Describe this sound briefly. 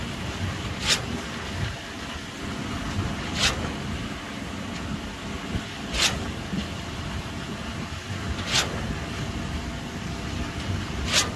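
Truck-mounted concrete pump at work.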